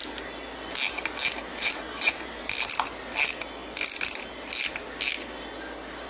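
A 5/16-inch ratcheting wrench clicking in about a dozen short bursts as it is swung back and forth, backing out the cover screws of a Walbro fuel pump. The bursts stop a little over a second before the end.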